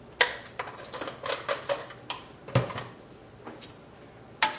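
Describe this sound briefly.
A metal spoon stirring a stainless steel pan of vegetable curry, clinking and scraping against the pan in a string of separate strokes.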